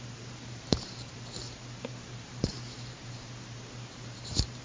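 Three sharp taps of a stylus on a tablet screen, each followed by a brief faint scratch of the tip, roughly two seconds apart; the last tap is the loudest.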